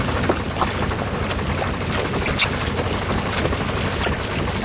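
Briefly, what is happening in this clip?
Steady rushing noise of a boat moving on water, its motor and the water along the hull blending together.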